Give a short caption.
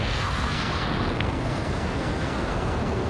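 Loud wind buffeting and rushing over the camera microphone during a parachute descent.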